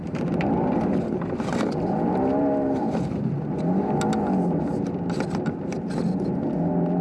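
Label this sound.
car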